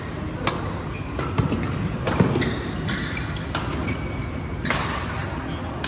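Badminton rally: rackets hitting the shuttlecock with sharp cracks about every second, five or six strokes, with short squeaks of shoes on the court floor between them.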